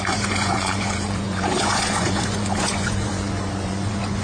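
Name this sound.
fish splashing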